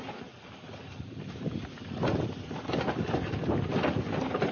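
Mountain bike rolling downhill on a dirt forest trail: tyres rumbling over dirt and leaf litter and the bike rattling over bumps, with wind buffeting the microphone. It grows louder about two seconds in.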